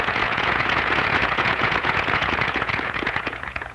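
Audience applauding: a dense, even patter of many hands clapping that thins out near the end.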